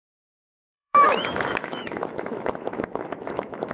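Silence for about the first second, then audience applause cuts in suddenly, loudest at its start and carrying on steadily.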